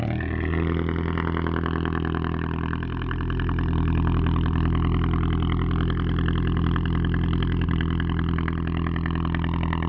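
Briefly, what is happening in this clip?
Cold start of a 2013 Ford Focus 2.0-litre four-cylinder, straight-piped from the first catalytic converter back.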